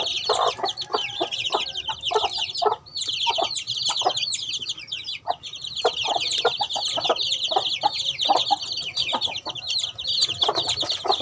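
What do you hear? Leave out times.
A brood of young chicks peeping nonstop in high, quick chirps, over a dense patter of small ticks.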